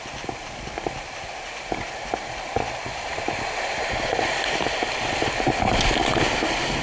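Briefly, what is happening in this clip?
Kayak paddling on a creek: irregular knocks and clicks of the paddle against the boat, with splashing and rushing water.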